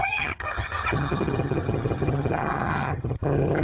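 Modified Honda Sonic motorcycle, bored out to 250 cc, with its single-cylinder four-stroke engine running and pulsing. A short vocal sound comes just before the engine, and the engine sound breaks off for an instant shortly before the end.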